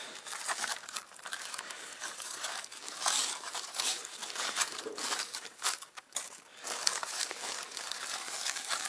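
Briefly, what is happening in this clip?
Aluminium foil crinkling and crackling irregularly as hands fold and press it around a whole fish.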